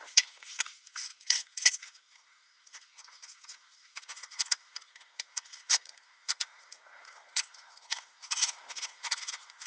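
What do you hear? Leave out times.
Wood being rubbed and scraped by hand in scattered short strokes that grow busier.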